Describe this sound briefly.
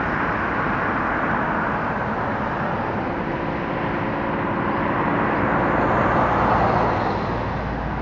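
Road traffic going by.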